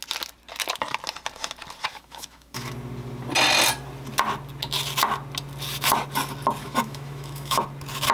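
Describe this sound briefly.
Kitchen knife slicing an onion on a wooden cutting board: a run of sharp chops and taps.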